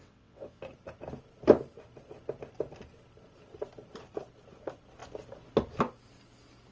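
Small clicks and taps of steel screws and a screwdriver being handled against the plastic base of an upright vacuum as the screws are put back. There is a sharper knock about one and a half seconds in and two more close together about five and a half seconds in.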